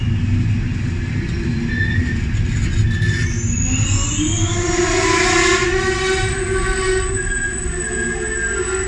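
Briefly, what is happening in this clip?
Locomotive-hauled passenger train arriving at a platform.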